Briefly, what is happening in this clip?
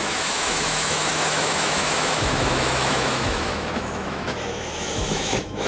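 Homemade anar (flower-pot fountain firework), packed with a mix of firework powders, burning with a steady loud hiss as it sprays sparks.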